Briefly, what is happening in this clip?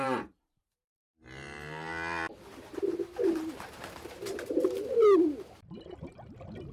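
A quick succession of different animal calls, spliced one after another with abrupt cuts, including pitched farm-animal calls such as a moo or bleat.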